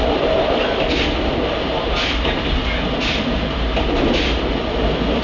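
NOHAB 100-series diesel railcar running: a steady low rumble of engine and wheels on the rails, with a regular short click about once a second.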